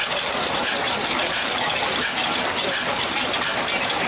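Hornsby-Ackroyd hot-bulb oil engine running, its flywheel turning, with a steady metallic clatter from its moving parts.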